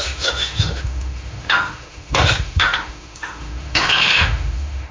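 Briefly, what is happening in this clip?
A metal utensil stirring and scraping thick chili spice paste (sambal seasoning) against a pan, in irregular strokes.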